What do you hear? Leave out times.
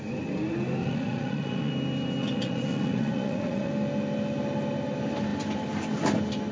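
Diesel engine of a tracked feller buncher running steadily, with the whine of its hydraulics as the Satco 630 felling head is moved, and several sharp knocks and clicks along the way.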